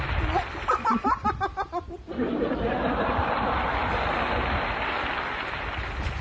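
A short burst of laughter, rapid pulsing ha-ha sounds, about half a second in. Around it runs a steady rush of wind and waves that fades near the end.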